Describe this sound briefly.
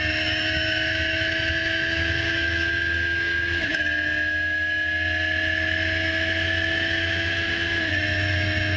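A Radical SR3 1500 race car's motorcycle-derived four-cylinder engine at full throttle, heard from the cockpit.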